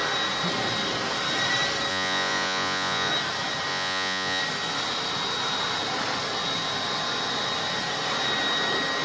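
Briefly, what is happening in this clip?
Cordless handheld blower running steadily as it dries a wet dog's thick coat: an even rush of air with a steady high whine.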